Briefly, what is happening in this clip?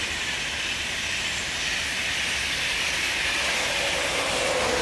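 Passenger train passing through the station at speed.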